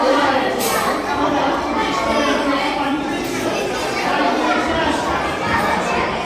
Gmina Strzelce Krajeńskie, Polen - Refectory
two school classes at work. A most beautiful choir.